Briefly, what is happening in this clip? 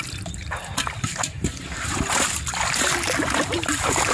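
Shallow muddy water splashing and sloshing as hands grope and scoop through it, with irregular sharp splashes and a few louder slaps.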